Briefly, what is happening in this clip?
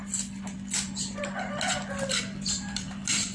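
Eating dry instant noodles with wooden chopsticks: scattered sharp clicks of the chopsticks against the bowl and slurping.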